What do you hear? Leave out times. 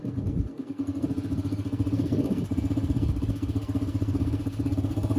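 Sazgar auto rickshaw's air-cooled engine idling.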